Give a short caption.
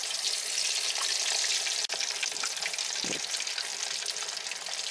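A whole corn-flour-coated sea bass sizzling as it deep-fries in hot oil in a wok.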